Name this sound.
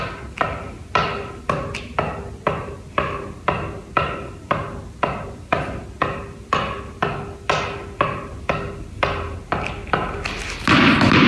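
tennis racket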